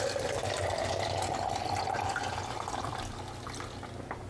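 Used C-41 stabilizer poured out of a film-developing tank into a plastic measuring jug. The stream splashes and gurgles into the jug, then thins to a trickle and dies away over about three seconds, with a drip or two near the end.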